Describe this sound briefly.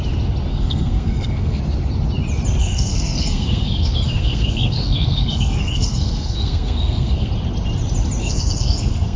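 Birds singing.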